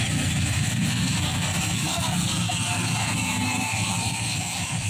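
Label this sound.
motorcycle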